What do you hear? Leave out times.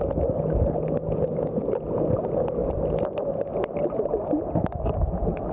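Underwater sound picked up by a camera in a waterproof housing: a steady muffled rush of water with scattered clicks.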